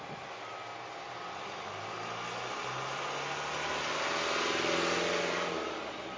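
Truck engines running. A light truck drives past close by, loudest about five seconds in, and its engine note drops away as it goes. Underneath is the slow-moving Freightliner prime mover hauling an excavator on an oversize low loader.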